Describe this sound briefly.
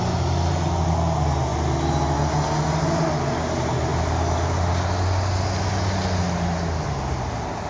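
Chevrolet Corvette C7 Stingray's 6.2-litre V8 accelerating hard from a standstill.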